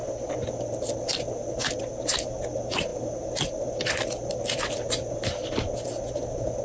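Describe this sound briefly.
Glossy slime peeling out of a plastic tray and pouring into a glass dish.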